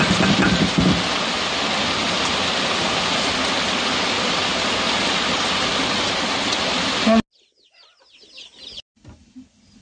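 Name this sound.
hiss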